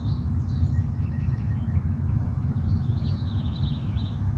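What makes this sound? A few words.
songbird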